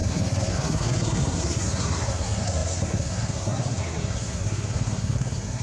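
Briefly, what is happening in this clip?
Steady low outdoor background rumble, with a few faint ticks.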